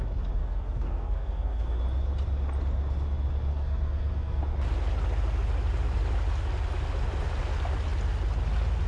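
Off-road vehicle driving slowly on a dirt trail: a steady low rumble of engine and tyres with wind on the microphone. About halfway through the sound switches abruptly to a brighter hiss and splashing of a Jeep's tyres churning through wet mud and water, over the same low rumble.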